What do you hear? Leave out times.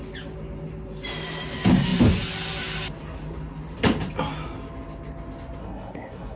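Light kitchen handling sounds from utensils and a glass dish during tiramisu assembly.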